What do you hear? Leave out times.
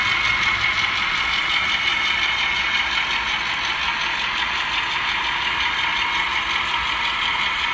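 Model train of a diesel locomotive and carriages running along the track: a steady whirring that fades slowly as the train moves off.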